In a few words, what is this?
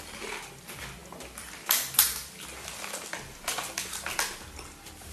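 cracker chewing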